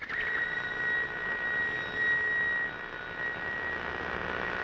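Steady rushing noise with a high, whining tone held through it, starting suddenly.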